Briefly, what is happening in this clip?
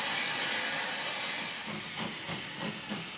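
Steam locomotive working.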